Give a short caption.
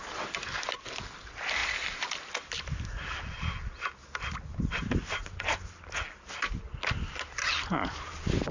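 Scattered, irregular clicks and knocks from handling a fishing rod and baitcasting reel while working a lure, with uneven gusts of wind rumbling on the camera microphone.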